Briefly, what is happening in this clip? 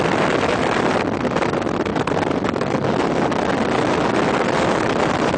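Loud, steady rushing of wind and road noise from a vehicle driving at highway speed, with wind buffeting the microphone.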